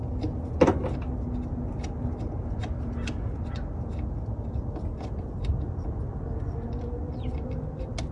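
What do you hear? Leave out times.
Light clicks and knocks of hands and tools working on the intake coupler at the M62 supercharger's inlet.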